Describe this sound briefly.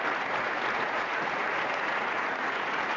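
Crowd applauding, a steady, dense clapping.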